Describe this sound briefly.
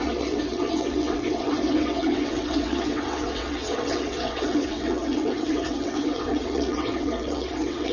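A man urinating into a toilet bowl.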